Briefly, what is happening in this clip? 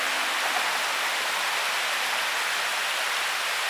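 River water flowing over shallow rocky shoals and riffles: a steady, even rush of water.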